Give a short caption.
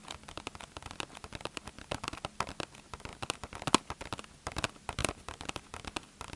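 Fingernails tapping and scratching on a small cardboard box in quick, dense taps.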